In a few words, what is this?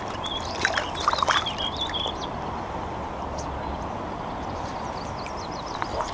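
fish splashing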